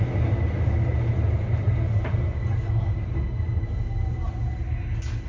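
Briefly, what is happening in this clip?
Keihan 800 series electric train heard from inside the car: steady low wheel-and-rail rumble with the whine of its Toyo three-level IGBT VVVF inverter sliding down in pitch as the train brakes.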